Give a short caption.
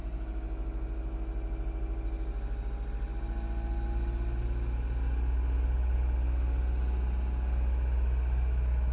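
Wheel loader's diesel engine running, heard from inside the cab.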